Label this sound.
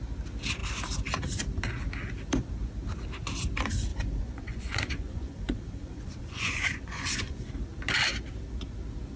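playing cards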